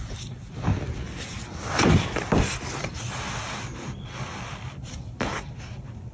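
Hands handling and turning over a paperback picture book: quiet rustling and clicks of the paper cover, a louder rustle and a sharp knock about two to two and a half seconds in, then the cover scraping softly for a couple of seconds.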